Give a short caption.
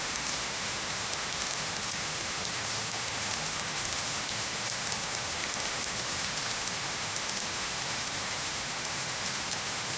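Steady rain falling on grass and puddled ground, an even hiss with frequent sharp, close drop hits scattered through it.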